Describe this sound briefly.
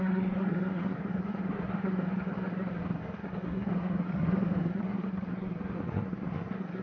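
Box truck's engine running at steady road speed, a continuous drone.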